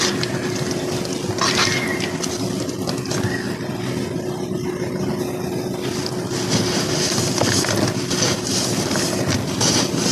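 Hands squelching, squeezing and patting wet cement slurry in a basin of water, with wet splashes and a few sharper slaps, over a steady low hum.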